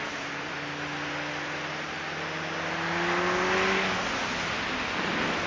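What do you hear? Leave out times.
Sport bike engine heard from the rider's position, its pitch rising and falling again and again as the throttle is opened and eased off through the curves, with wind noise over the microphone.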